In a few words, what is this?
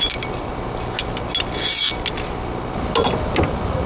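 drill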